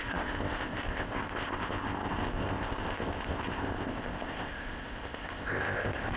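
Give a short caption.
Mountain bike riding down a rough dirt and rock trail: tyres rolling over dirt and stones with a steady run of clatters and rattles from the bike. A low rumble of wind on the microphone lies under it.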